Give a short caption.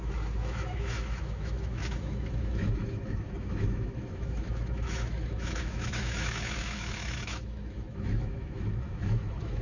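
A 1999 Ford Sterling truck's Caterpillar 3306 diesel engine running.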